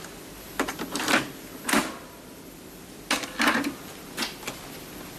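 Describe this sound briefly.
Cassette deck being handled: a series of plastic clicks and clunks as the tape door opens, a cassette is pushed in and the keys are pressed.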